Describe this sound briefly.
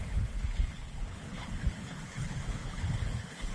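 Small waves washing up a pebbly shore, with gusts of wind buffeting the microphone in uneven low rumbles.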